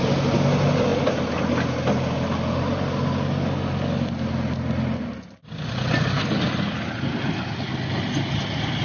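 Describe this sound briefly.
Heavy diesel engine running steadily, as on a backhoe loader or farm tractor.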